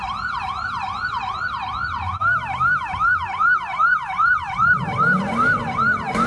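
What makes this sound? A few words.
police siren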